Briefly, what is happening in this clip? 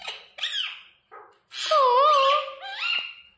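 Pet parrot giving high, squeaky calls that wobble up and down in pitch, four longer calls with short sharp notes in between.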